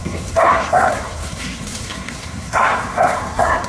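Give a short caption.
A small dog barking.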